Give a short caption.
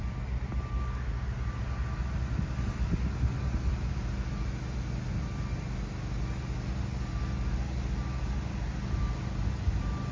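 A reversing alarm beeping at an even pace over a steady low engine rumble.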